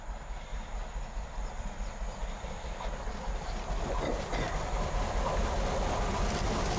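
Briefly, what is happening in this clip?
Rebuilt Bulleid Merchant Navy class steam locomotive 35028 Clan Line approaching at speed at the head of a passenger train, growing steadily louder as it draws near and starts to pass, with its wheels clattering over the track.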